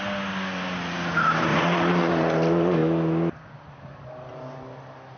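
Rally car engine running hard at full throttle as the car drives up close and past, growing louder to a peak, then cutting off abruptly about three seconds in. A fainter engine is left in the background afterwards.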